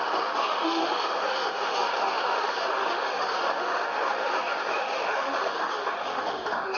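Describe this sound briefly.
Audience applauding, starting abruptly and holding steady.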